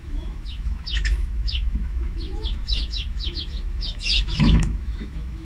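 Small garden birds giving rapid, short, high chirps, followed by a single thump about four and a half seconds in as a bird comes in to the peanut feeder.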